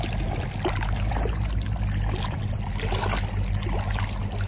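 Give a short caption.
Small waves lapping and splashing against a stony lakeshore in irregular washes, over a steady low rumble.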